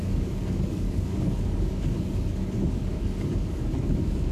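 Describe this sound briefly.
Steady low rumble of a car being driven on a rain-soaked road, heard inside the cabin: road, tyre and engine noise with rain on the car, picked up by a phone on the dashboard.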